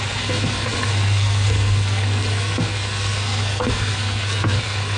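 Chicken and vegetable soup simmering in a frying pan over a steady low hum, while a wooden spatula stirs it, knocking against the pan three times in the second half.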